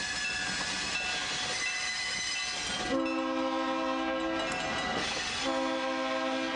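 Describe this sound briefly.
Freight train of flatcars loaded with railroad ties rolling past, the wheels squealing with clacks over the rail joints.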